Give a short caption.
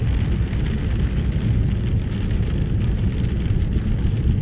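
Heavy rain hitting the car's roof and windshield, heard from inside the cabin over the steady low drone of the car driving on the wet road.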